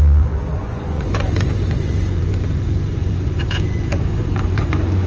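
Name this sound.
car engine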